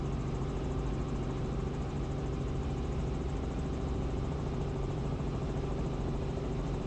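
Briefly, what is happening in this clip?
Small tour helicopter in flight, heard from inside the cabin: a loud, steady drone of engine and rotor with several fixed low tones.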